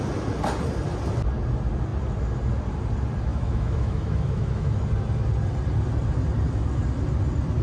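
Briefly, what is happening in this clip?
Steady low rumble of a Hayabusa Shinkansen train standing at the platform with its equipment running.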